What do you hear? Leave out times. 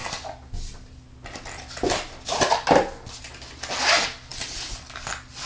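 Cardboard knife box being slid open by hand and a nylon zippered pouch pulled out of it: a string of short scrapes, rustles and light knocks.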